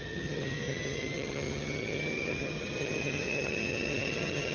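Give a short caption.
Small model jet turbine (KingTech Falcon 120) spooling up.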